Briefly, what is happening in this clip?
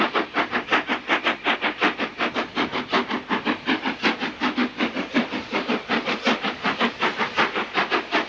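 Steam locomotive working hard as it approaches.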